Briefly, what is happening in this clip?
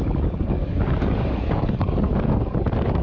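Loud, steady wind noise buffeting the microphone of a moving motorcycle.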